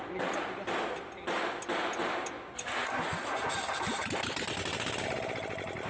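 Mitsubishi KE75 diesel engine, valve cover off, turning over with heavy strokes about twice a second, then catching about three and a half seconds in and running briefly with a fast, even beat before slowing and dying away near the end.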